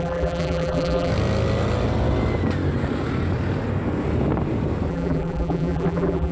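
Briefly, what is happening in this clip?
Motorcycle engine running while riding in traffic, heard from on board.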